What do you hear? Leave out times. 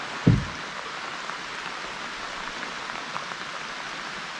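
Steady hiss of water.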